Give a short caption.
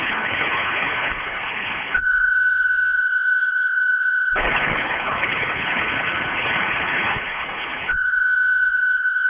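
Moonbounce echo-test cycle from a VHF amateur radio station running WSJT echo mode.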